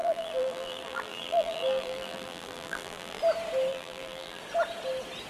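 Birds calling: one repeats a low two-part call four times, about every second and a half, while fainter, higher chirps from other birds sound above it.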